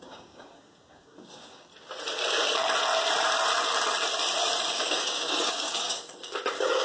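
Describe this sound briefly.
Handling noises: many irregular knocks, scrapes and crunches.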